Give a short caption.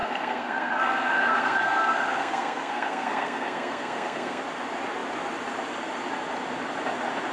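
Kintetsu 12200 series limited-express electric train passing through a station at speed without stopping.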